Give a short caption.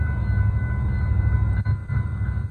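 Railroad grade-crossing bell ringing steadily over the low rumble of a Union Pacific freight train at the crossing.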